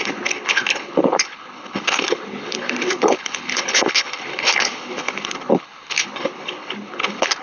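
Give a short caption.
Small plastic slime tubs being handled and their snap-on lids pried open, making irregular sharp clicks and crackles of thin plastic, with fingers working the slime inside.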